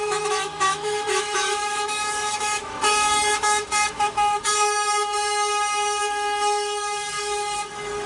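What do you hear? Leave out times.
Lorry air horns blaring as trucks in a convoy pass, several steady horn tones overlapping in long held blasts with brief gaps, over the low running of the trucks' diesel engines.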